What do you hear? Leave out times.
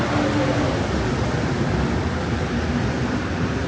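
Steady city road traffic: cars, vans and motorbikes running along the street.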